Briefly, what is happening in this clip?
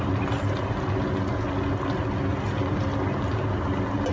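Steady hiss and hum of a gas burner heating a stainless steel pan of white sauce, with a few sharp clicks of a metal spoon against the pan and its glass lid.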